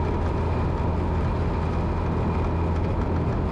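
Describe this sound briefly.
Vehicle engine and road noise, a steady low drone that holds even throughout.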